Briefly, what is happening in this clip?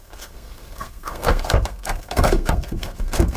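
Irregular knocks and cracks of a rotten wooden gun support in an old wooden boat being pried and pulled away by hand, the decayed timber breaking off in pieces.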